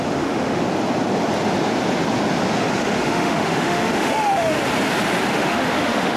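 Ocean surf breaking on a sandy beach: a steady, even wash of waves. A short faint falling call is heard about four and a half seconds in.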